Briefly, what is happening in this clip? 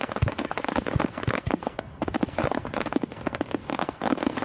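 Aerial firework shells bursting in quick succession.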